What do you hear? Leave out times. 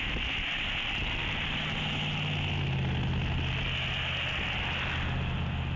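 Loud wind buffeting the microphone with a steady rushing hiss.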